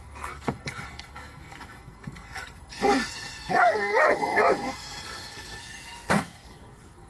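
Dog giving a few short, excited whines and yips, rising and falling in pitch, followed about six seconds in by one sharp thump as an automatic ball launcher fires the ball.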